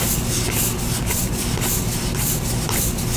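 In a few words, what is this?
trading cards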